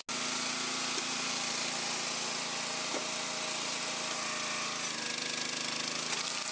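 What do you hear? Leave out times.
Chainsaw cutting through a pine log into firewood rounds.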